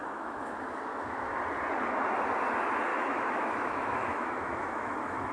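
Road traffic on a main road: a steady rush of passing vehicles that swells about halfway through and then eases off.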